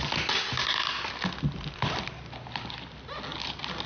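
Cardboard box and plastic wrap being handled and pulled apart: crinkling and rustling with several sharp crackles in the first second or so, then softer handling with an occasional click.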